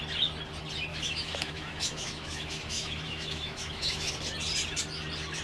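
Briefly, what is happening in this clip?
A flock of caged budgerigars chirping and twittering, many short chirps throughout, over a steady low hum.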